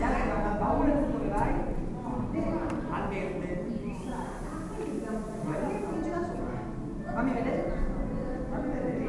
kasinsky: a day in my life
...actors arrived. Organize themselves before the show...